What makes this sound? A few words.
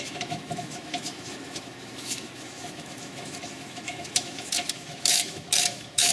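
ratchet wrench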